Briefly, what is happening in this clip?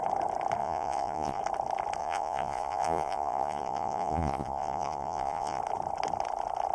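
Underwater sound picked up by a camera: a steady muffled rush of water with many scattered clicks and crackles.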